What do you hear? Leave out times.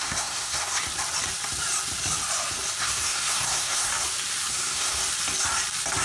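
Ground spices frying in oil in a metal karahi, sizzling steadily while a metal spoon stirs and scrapes the pan with scattered clicks.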